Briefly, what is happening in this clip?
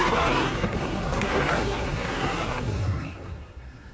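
Eerie soundtrack ambience of wind and water.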